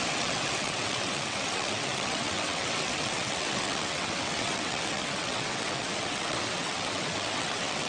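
Bond Falls, a wide waterfall spilling over stepped rock ledges into a shallow rocky river, heard close by as a steady, even rush of falling water.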